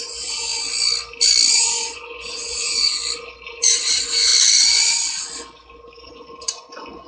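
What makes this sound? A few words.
scissor sharpener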